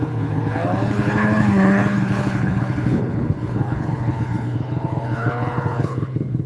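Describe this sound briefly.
Snowmobile engines revving up and easing off again and again.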